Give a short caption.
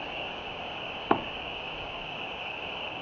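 Cordless drill driving screws into wooden siding battens in several short whirring bursts.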